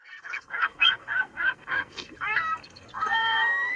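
Goose honking: a quick run of about seven short honks, then a couple of gliding calls and one long held honk at the end.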